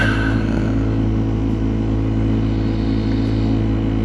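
A steady low hum of several even tones that does not change, with no distinct events on top of it.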